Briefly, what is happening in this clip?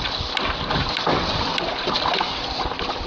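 Wind buffeting the microphone over choppy lake water, with small waves lapping and slapping against the side of the boat and scattered sharp ticks throughout.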